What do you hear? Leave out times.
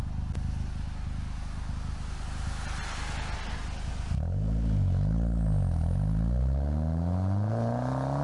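Fiat 500 Abarth's turbocharged 1.4-litre four-cylinder, breathing through a catless downpipe and a twin-muffler cat-back exhaust, heard from inside the cabin.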